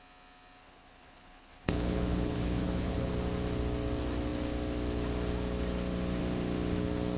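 Steady electrical mains hum with hiss, a stack of steady buzzing tones, cutting in abruptly about one and a half seconds in after near silence: noise on the recording before the programme's sound starts.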